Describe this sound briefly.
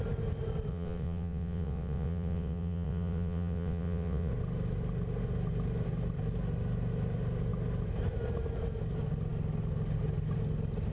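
Motorcycle engine running steadily at low road speed, heard from the bike itself, among other motorcycles, with a few brief rising and falling engine tones from bikes revving nearby.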